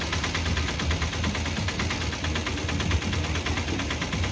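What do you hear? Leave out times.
BCN covered freight wagons rolling slowly past, their wheels running over the rails and points with a steady low rumble and a dense, rapid clatter.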